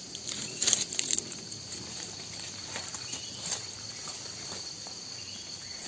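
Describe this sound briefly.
Rainforest insect chorus holding a steady high drone.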